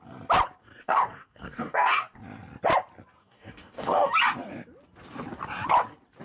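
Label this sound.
dog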